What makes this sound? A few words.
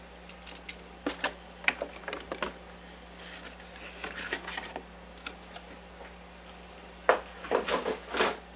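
plastic packaging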